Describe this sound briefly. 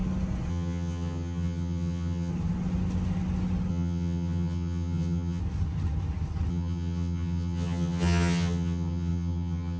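Shuttle bus engine running with a low, steady drone, heard from inside the bus.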